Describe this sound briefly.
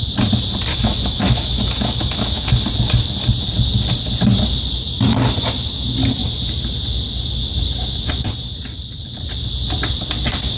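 Scattered sharp clicks and knocks of a laptop's plastic and metal parts being handled during disassembly: screwdrivers set down and the display and upper chassis worked loose.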